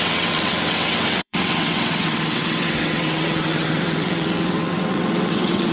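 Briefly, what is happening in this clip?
A Mobile Dimension Saw's engine running steadily under load while its circular blade saws through a huge log, with a hiss from the cut.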